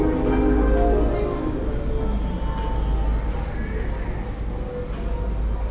Orange Line (KMRT), Fongshan, Kaohsiung City - Take the MRT
Take the MRT, In-car message broadcasting
30 March 2018, 10:05